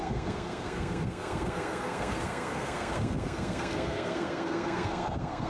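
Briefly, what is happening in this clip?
Steady machine hum from aircraft ground equipment running beside a parked Boeing 747 freighter, with wind rumbling on the microphone.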